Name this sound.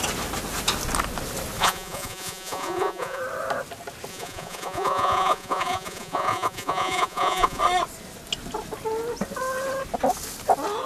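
chicken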